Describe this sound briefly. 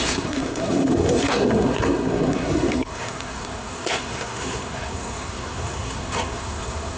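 Freshly lit twig-and-kindling wood fire crackling.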